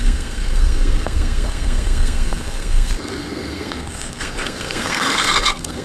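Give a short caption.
Knife and wooden fork cutting a seared steak in a cast-iron skillet.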